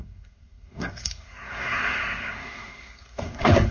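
Small metallic clicks and handling noise from a hand tool working the gas isolation valve under a boiler to shut off the gas, with a soft rustle in the middle and one louder knock near the end.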